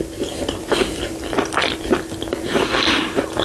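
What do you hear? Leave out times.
Close-miked eating of chicken curry with puri: steady chewing and biting, full of frequent sharp wet mouth clicks and small crunches. A faint steady hum runs underneath.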